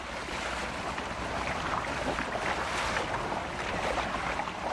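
Open-sea boat ride: wind buffeting the microphone and choppy water rushing and splashing against a small moving boat, over a low steady hum.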